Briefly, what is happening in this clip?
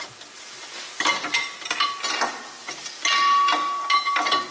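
Irregular metal clanks and clinks, several with short metallic ringing: a long breaker bar and hand tools working against the steel brake assembly inside a Panzer IV tank hull.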